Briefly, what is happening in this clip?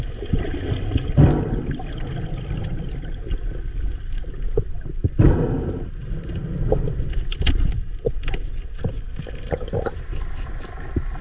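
Water sloshing and splashing, with irregular knocks and bumps.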